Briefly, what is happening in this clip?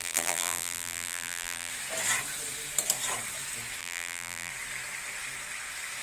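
Boiled potatoes frying in hot oil in a kadhai.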